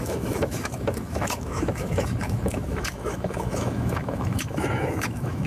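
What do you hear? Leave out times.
Close-miked eating sounds: wet chewing and lip smacking with many sharp clicks, and fingers squishing and mixing rice and curried egg on a tray, over a steady low hum.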